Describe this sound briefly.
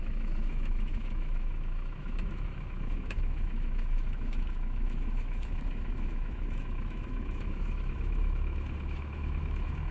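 Car driving slowly over a rough gravel road, heard from inside the cabin: a steady low rumble of engine and tyres with scattered small ticks and knocks.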